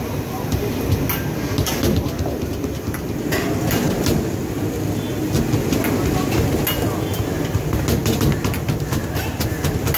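Busy street-food stall ambience: a steady low rumble of street noise with background voices, and many scattered sharp taps and clatters from the work at the stall, thickest near the end.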